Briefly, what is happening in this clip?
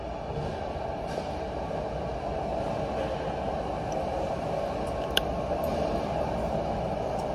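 Steady background drone of a large warehouse, even and unchanging.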